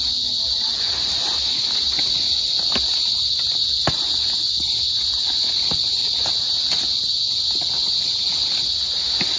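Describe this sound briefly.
Insects droning steadily at a high pitch, with a few sharp clicks now and then.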